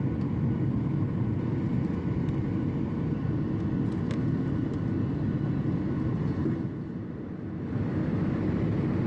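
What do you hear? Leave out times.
Jet airliner cabin noise heard from a window seat over the wing during the climb after take-off: a steady, loud low rumble of engines and airflow with a faint steady hum.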